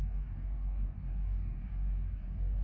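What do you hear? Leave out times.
Wind buffeting the microphone: a loud, steady low rumble whose level flutters rapidly and unevenly, with faint hiss above it.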